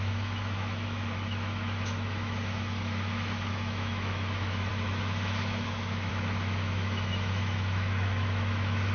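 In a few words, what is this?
bulldozer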